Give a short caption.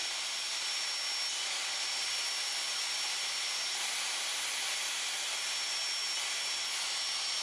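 Makita 3612 plunge router running steadily.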